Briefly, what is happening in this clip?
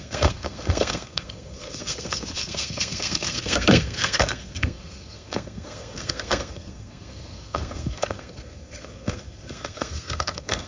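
Plastic Blu-ray case being handled and turned over on a fabric bedspread: quiet rustling and scattered soft clicks and knocks.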